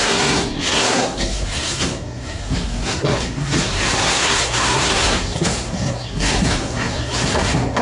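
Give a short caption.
Cardboard rustling and scraping as a Hobart Handler 125 welder is worked out of its shipping box.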